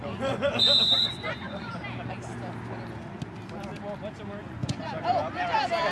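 Referee's whistle blown once, a short high-pitched blast about a second in, over spectators' voices on the sideline.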